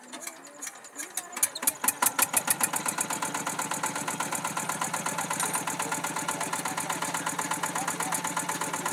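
A walking tractor's single-cylinder diesel engine starting about two seconds in, firing loudly and unevenly at first, then settling into a steady, rapid chugging idle.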